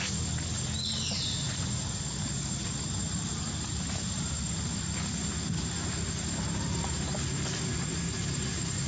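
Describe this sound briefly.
Steady outdoor background of a low rumble and a thin, steady high tone.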